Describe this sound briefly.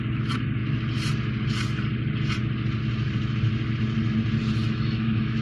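Damp cloth rubbed back and forth over a plastic model kit's hull, wiping away wet modelling putty in short, irregular scratchy strokes, over a steady low hum.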